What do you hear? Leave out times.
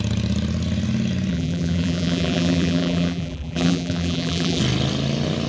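Motorcycle engine running through its stock exhaust with the baffle removed, a full-bodied exhaust note.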